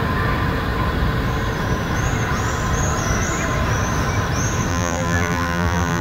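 Steady outdoor urban background: a low rumble of distant traffic. From about one and a half seconds in, a run of high, thin chirps repeats several times a second.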